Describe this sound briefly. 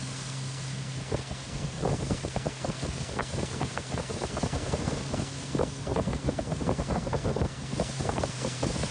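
A motorboat's engine running steadily at low speed, with wind gusting on the microphone and water splashing along the hull.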